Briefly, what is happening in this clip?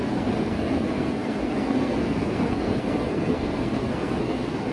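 Heavy hurricane rain and wind, a steady rushing hiss.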